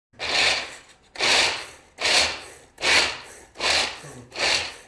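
Hand-pulled cord food chopper chopping almonds, cashews and walnuts: six quick pulls of the cord, under a second apart. Each pull is a short whir of the blades spinning through the nuts, fading as the spin slows.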